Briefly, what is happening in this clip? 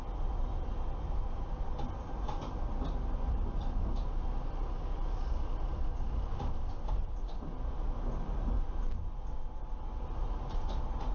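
Inside the driver's cab of a T12 tram-train running along the track: a steady low rumble with a few faint steady hums above it and scattered light clicks.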